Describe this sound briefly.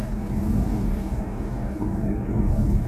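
Steady low road and tyre rumble inside the cabin of a moving BMW i4 M50, an electric car, so there is no engine note, on a wet road.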